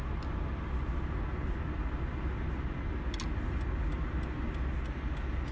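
Steady low road and engine rumble inside a moving car's cabin, with a light click about three seconds in.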